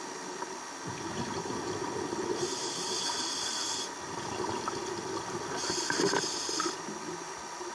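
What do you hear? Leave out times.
A scuba diver breathing through a regulator.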